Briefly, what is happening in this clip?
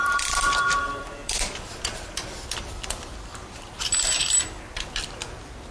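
Hand wrench and ratchet loosening the camshaft bolts on a BMW N63 engine: scattered clicks and metal clinks.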